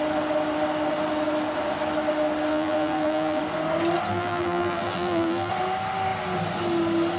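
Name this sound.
hand blender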